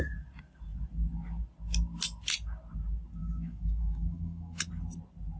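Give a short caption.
Hands handling the parts of a disassembled smartphone: scattered sharp clicks and taps as the phone, its frame and display panel are picked up and moved, over a low handling rumble.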